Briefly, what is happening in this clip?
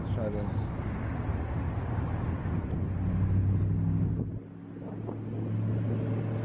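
Road traffic and idling car engines: a steady low engine hum under continuous traffic noise.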